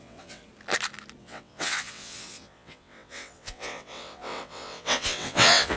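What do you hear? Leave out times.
Wooden matches struck repeatedly against a matchbox: a run of short, scratchy strikes, a few drawn out into a longer hiss as the match flares.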